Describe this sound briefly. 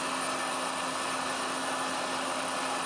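Cabin noise of a Cessna 208B Caravan in flight: the single PT6A turboprop engine and propeller drone at a constant setting, a steady hum under a loud, even rushing hiss.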